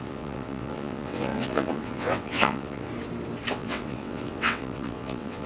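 Hand tools and parts being handled at a truck's stripped-out door: a scatter of short clicks and knocks, about eight in all, over a steady low hum.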